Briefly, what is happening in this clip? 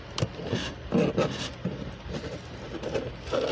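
Scissors scraping and cutting through packing tape on a cardboard shipping box, with irregular clicks, rustles and knocks as the box is handled and opened, over a steady low hum.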